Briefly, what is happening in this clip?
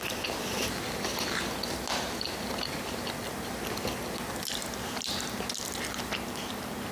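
A person chewing and biting bacon cheese fries, with scattered short sharp clicks and small crunches from the mouth and a faint steady hum underneath.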